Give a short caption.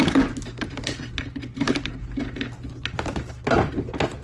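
Irregular small clicks, taps and rustles of hands working clear plastic fuel line onto a snowmobile carburetor's fittings.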